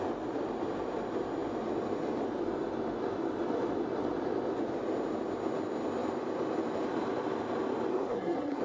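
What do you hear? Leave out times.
Steady rushing noise of an F/A-18 Hornet in flight, heard inside the cockpit: jet engine and airflow.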